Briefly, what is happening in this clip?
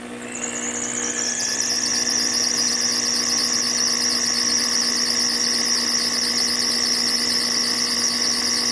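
Small bench lathe running a fine .030 drill bit into the tip of a clock's center shaft, in two runs.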